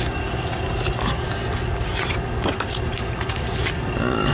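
Paper pages of a paperback owner's manual being turned and handled, rustling with a few sharp crackles about two to three seconds in, over a steady low hum.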